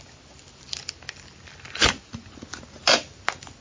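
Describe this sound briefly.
Thick slime being scooped out of a clear plastic compartment case and squeezed and kneaded by hand, making sticky squelching and crackling pops.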